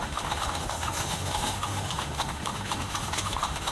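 Wire balloon whisk beating eggs and powdered milk in an aluminium bowl: a fast, even clicking of the wires against the metal bowl.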